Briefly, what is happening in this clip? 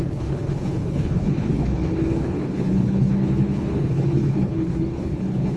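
Rear-mounted Cummins ISBe 185 inline-six diesel of a Materfer BU1115LE city bus, with its Allison automatic gearbox, heard from inside the cabin while driving.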